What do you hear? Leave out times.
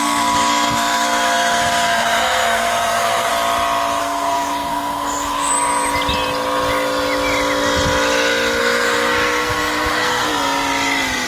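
Engine of a quarter-scale radio-controlled Stearman biplane in flight, a steady drone.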